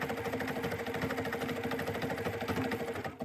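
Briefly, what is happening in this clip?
Bernina 790 embroidery machine stitching steadily in fast-forward as it sews out green stockings on an appliqué block.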